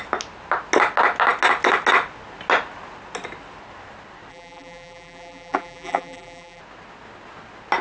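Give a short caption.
Metal spoon clinking against a glass bowl while stirring a powdered-sugar and milk glaze: a quick run of clinks.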